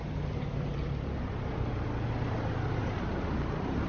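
A motor vehicle's engine running, a steady low drone that grows louder near the end.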